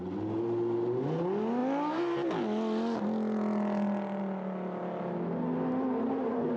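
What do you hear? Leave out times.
Lamborghini Gallardo LP 570-4 Super Trofeo's naturally aspirated 5.2-litre V10, heard from inside the cabin with the revs falling.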